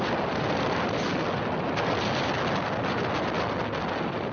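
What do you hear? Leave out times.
Wind buffeting the microphone of a moving motorcycle, over the motorcycle's engine and road noise.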